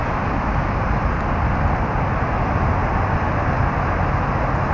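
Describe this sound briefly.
Steady rumble of city traffic from a nearby road and overpass.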